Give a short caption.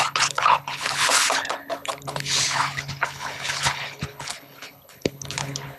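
Irregular crunching and rustling up close, of snow and clothing as someone moves beside a burning campfire, with short sharp crackles among them.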